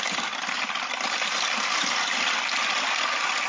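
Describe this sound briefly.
Many steel marbles rolling and clattering down through the clear plastic cubes and chutes of a Q-BA-MAZE marble run. A few clicks open it.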